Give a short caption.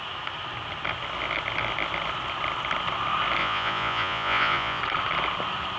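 BMW 125i E88 convertible driven roof-down on a wet track, heard from inside the open cabin: steady rushing wind and tyre-on-water noise.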